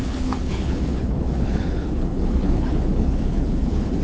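Wind buffeting an outdoor microphone: a steady low rumble.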